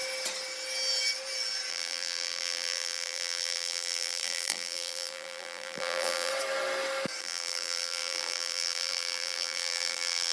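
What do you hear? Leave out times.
An electric hollow-chisel mortiser runs with a steady motor hum while its chisel and auger chew into a pine beam.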